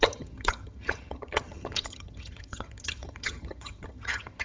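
Wet mouth sounds of a finger being sucked and licked: irregular smacks and pops, about two or three a second.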